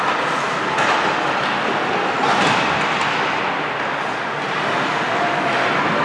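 Ice hockey game ambience in a rink: a steady din of skates on the ice and crowd noise, with a few sharp knocks of sticks or the puck.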